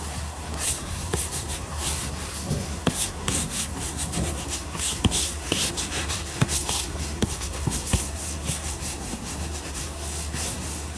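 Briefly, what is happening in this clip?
A pen tip scratching and rubbing across paper in many quick, uneven strokes as a drawing is inked, over a low steady hum.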